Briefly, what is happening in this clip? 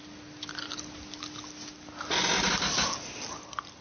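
Cardboard sheet and bedding rustling and scraping as they are handled.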